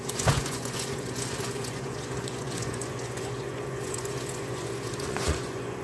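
A steady low hum, with two soft knocks: one about half a second in, another near the end.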